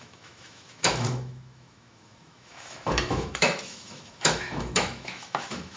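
A steel tire lever and an alloy wheel rim clanking and scraping as a stiff run-flat tire bead is levered on a tire changer. There is a sharp clank at the start, another about a second in, and a quicker run of knocks and scrapes in the middle.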